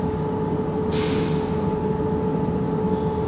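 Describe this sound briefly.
A steady mechanical hum, one constant tone over a low rumbling noise.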